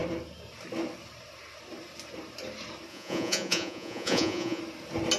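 Lauki kofta balls deep-frying in hot oil in a metal kadhai, a steady sizzle, with a metal slotted spoon clinking against the pan several times as it turns them.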